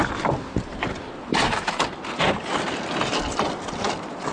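Footsteps on loose boulders: shoes scuffing and knocking on rock in an irregular series of knocks, the loudest about one and a half seconds in.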